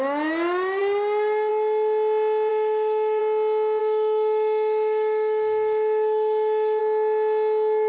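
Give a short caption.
E57 electromechanical siren on a tall mast sounding the German fire-alarm (Feueralarm) signal.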